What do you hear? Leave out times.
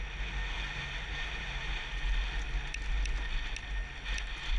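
Enduro motorcycle riding along a rough grassy track, its engine running under heavy wind buffeting on the camera microphone.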